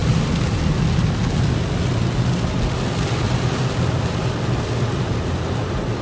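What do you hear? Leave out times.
Heavy rain pelting a car's windshield and roof, heard from inside the cabin, over a steady low hum from the car.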